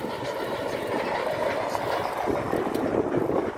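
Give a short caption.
A heavy truck approaching and passing on the road.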